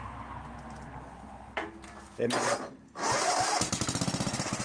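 Sears Suburban ST12 garden tractor engine being turned over after sitting a long time. A little over three seconds in it catches and settles into an even, rapid running beat.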